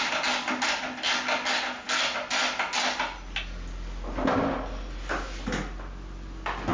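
Ratchet spanner clicking in quick, even strokes, about four a second, as the last bellhousing bolts are undone between a Jaguar E-type's 4.2 engine and its gearbox. About four and a half seconds in there is a single loud metal clunk, followed by a few lighter knocks.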